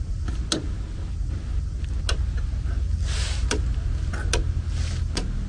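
Wall light switches clicking as they are pressed, five sharp clicks a second or so apart, over a steady low hum.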